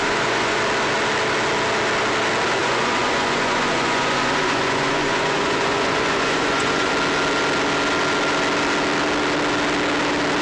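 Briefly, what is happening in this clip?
Triton bass boat's outboard motor running under way, loud and steady over a heavy rush of wind and water.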